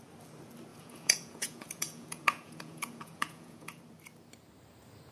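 Fork clinking against an open metal tuna tin as the tuna is scooped out: a quick run of about a dozen sharp clicks over about three seconds, starting about one and a half seconds in.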